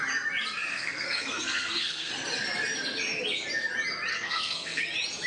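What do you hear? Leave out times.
Caged white-rumped shamas singing at once in a dense, unbroken chorus of overlapping whistled phrases and rapid chatter.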